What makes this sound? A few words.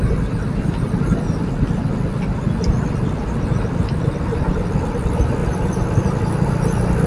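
wind noise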